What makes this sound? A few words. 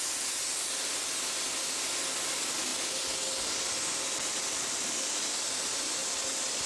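spray gun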